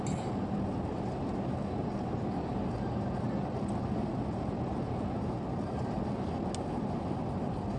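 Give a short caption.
Steady road and tyre noise of a car at highway speed, heard from inside the cabin, with a few faint clicks late on.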